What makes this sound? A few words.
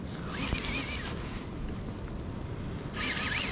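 fishing reel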